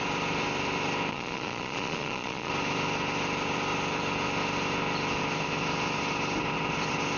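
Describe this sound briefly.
Gravity-feed paint spray gun hissing as it lays a coat of epoxy primer, the hiss breaking off briefly several times as the trigger is released.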